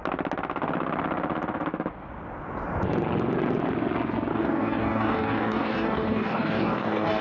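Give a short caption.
Bell H-1 military helicopter's rotor and turbine engines running, the sound cut abruptly into short pieces.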